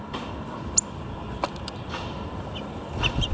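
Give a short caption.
Short, sharp clicks and chip notes, about a dozen scattered through, from a male northern cardinal at a window-mounted plastic seed feeder.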